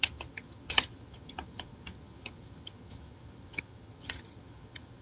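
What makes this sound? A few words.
plastic bag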